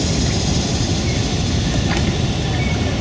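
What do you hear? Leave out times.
Steady outdoor background noise.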